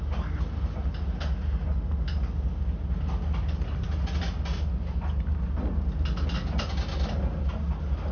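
A steady low rumble with scattered light clicks and clinks of chopsticks against metal bowls.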